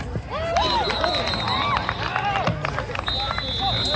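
Spectators shouting and cheering during a football play, many voices overlapping. A referee's whistle is blown twice, each blast about a second long: once about a second in and again near the end.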